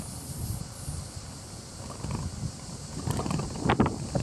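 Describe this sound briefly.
Wind buffeting the microphone during an outdoor walk.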